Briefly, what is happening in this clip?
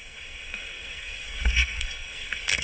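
Mountain bike (Nukeproof Mega TR) riding fast down a dirt forest trail, heard from a head-mounted camera: steady rumble of tyres on dirt and wind on the microphone.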